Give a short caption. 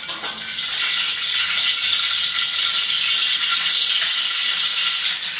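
Chopped garlic sizzling in hot oil in a stainless steel wok.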